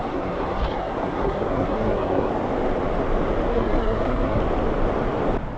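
Steady rush of a river's current running over rocks, with one light click about a second in. The rush drops away abruptly near the end.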